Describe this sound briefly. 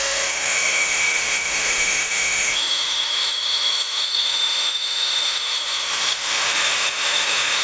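Power tools running loud: an angle grinder cutting into a concrete floor.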